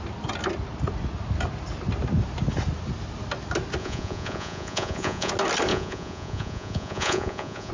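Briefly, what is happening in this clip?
Scattered metal clicks and knocks of work on a car's A/C condenser mounting under the hood.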